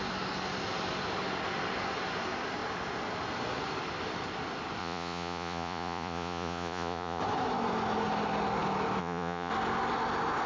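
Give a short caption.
Boeing 737-500 jet engines spooling up for takeoff.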